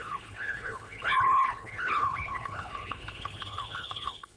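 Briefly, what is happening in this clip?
A chorus of wild birds calling: many short arching chirps.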